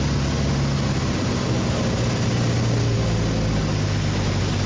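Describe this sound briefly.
Single-engine light airplane's piston engine and propeller heard from inside the cabin, with wind hiss, during approach and landing.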